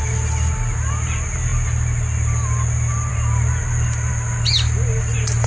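Outdoor ambience with a bird giving a single quick, rising chirp just before the last second and a half, over a steady high-pitched whine and a steady low hum.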